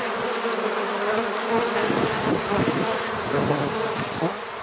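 Many honey bees buzzing steadily as they crowd a feeder to take sugar syrup.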